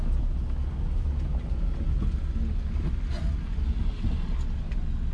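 Steady low rumble of a small car driving, heard from inside the cabin, with wind buffeting the microphone; a single light click about three seconds in.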